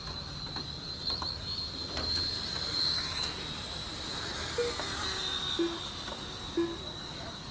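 RC oval race cars lapping the banked track, their motors and drivetrains making a high, steady whine that swells and fades as they pass. Three short beeps sound about a second apart around the middle.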